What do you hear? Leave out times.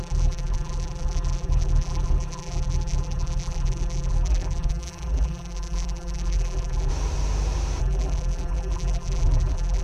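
Car engine idling in neutral while the car rolls slowly, heard from inside the cabin as a steady deep sound.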